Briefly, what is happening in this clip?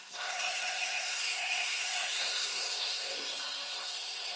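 E-flite micro 4-Site RC biplane's small electric motor and propeller whining.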